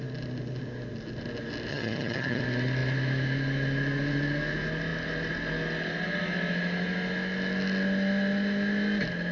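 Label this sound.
race car engine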